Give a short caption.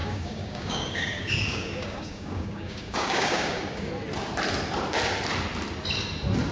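Squash rally.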